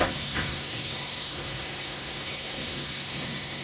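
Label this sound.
baler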